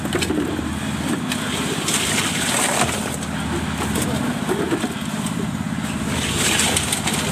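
A concrete mixer's engine running steadily, under the knocking and scraping of concrete-filled buckets being handed along, with a few short calls from workers.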